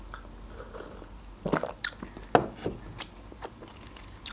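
Close-miked sipping from a mug and swallowing, with a few wet mouth clicks, then the ceramic mug set back down on the wooden board.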